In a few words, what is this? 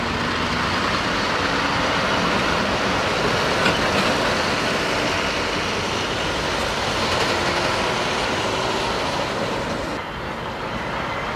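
truck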